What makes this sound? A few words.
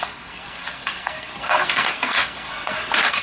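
broom handle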